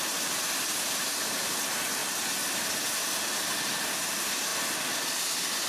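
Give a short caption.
Eurocopter EC135 twin-turbine helicopter running on the ground with its main rotor and Fenestron tail rotor turning: a steady turbine whine over rotor noise, unchanging throughout.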